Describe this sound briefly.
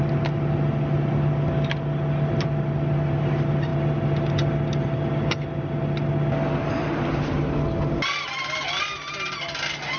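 Combine harvester running steadily with a low engine hum.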